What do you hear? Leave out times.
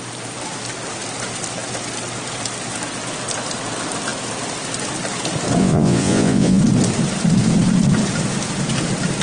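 Heavy rain pouring down onto pavement as a steady hiss.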